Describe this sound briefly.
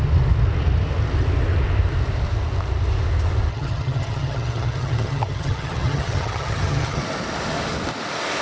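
British Airways Embraer E190SR jet's two turbofan engines at take-off thrust during the take-off roll and lift-off.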